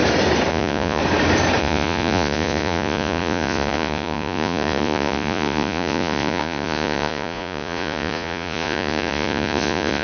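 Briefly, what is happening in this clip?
Freight cars rolling past at speed: steel wheels clicking on the rails over a steady rumble and rattle of the passing cars.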